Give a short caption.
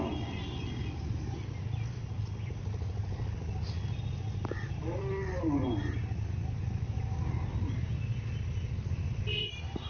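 Outdoor ambience with a steady low rumble and birds chirping on and off.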